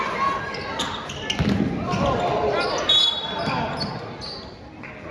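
Basketball bouncing on a hardwood gym floor, with spectators' voices echoing through the large hall.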